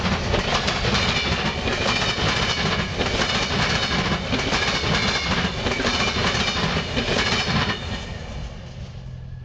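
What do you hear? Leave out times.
An Amtrak passenger train sounds its multi-note air horn in four blasts, the third one long.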